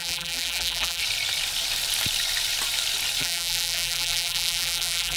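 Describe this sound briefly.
Pounded green-chilli meat sizzling as it fries in hot oil in an aluminium pressure cooker.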